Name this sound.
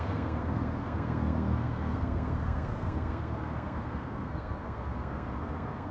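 road traffic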